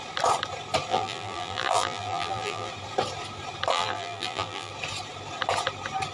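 Metal palette knife scraping whipped cream and clinking against an aluminium cake turntable: a few sharp, irregular clicks a second or two apart, with softer scrapes between. The sound drops out briefly near the end.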